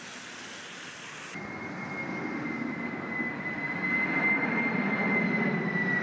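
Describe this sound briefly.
A jet aircraft passing overhead.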